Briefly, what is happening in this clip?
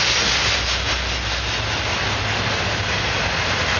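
Double-stack container well cars of an FEC intermodal freight train rolling past, their steel wheels running on the rails with a steady clickety-clack over the joints.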